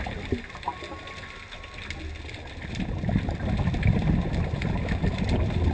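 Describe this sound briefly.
Scuba regulator breathing heard underwater through a GoPro housing.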